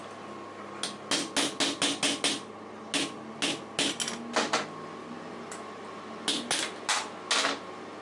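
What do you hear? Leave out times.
Sharp metal-on-metal knocks: a hammer striking an alternator's aluminium end housing held in a bench vise.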